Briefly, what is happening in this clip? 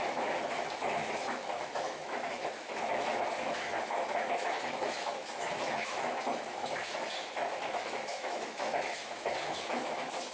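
Hailstorm: hailstones drumming against a window, a dense, steady clatter of countless small impacts.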